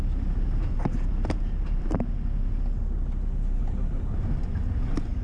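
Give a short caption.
Minibus engine and road noise heard inside the cabin while driving, a steady low rumble.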